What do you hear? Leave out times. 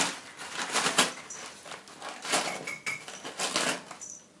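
Brown paper packing wrap crinkling and rustling in irregular bursts as a kitten pounces on it and burrows its head into it.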